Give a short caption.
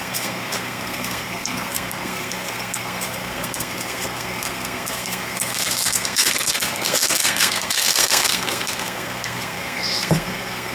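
Small clear plastic bag being worked open by fingers.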